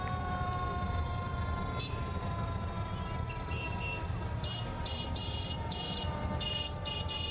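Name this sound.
siren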